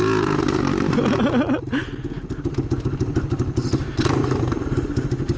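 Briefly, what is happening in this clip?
Old Harley-Davidson build's engine running as the bike rolls along, its pitch wavering up and down.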